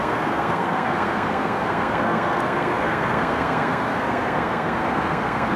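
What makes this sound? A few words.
traffic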